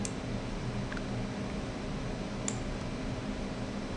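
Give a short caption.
A handful of faint, scattered computer mouse clicks, about eight spread irregularly, over a steady low hum.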